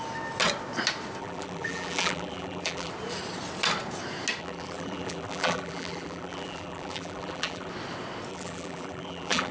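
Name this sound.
scraper edge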